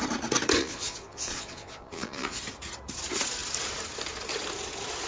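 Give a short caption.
Cardboard box and plastic bubble wrap rustling and crinkling as a glass is lifted out and unwrapped.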